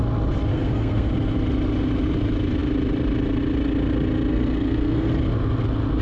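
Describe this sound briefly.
KTM EXC 450's single-cylinder four-stroke engine running as the bike rides along, its pitch slowly rising and falling with the throttle through the bends, over a steady rush of noise.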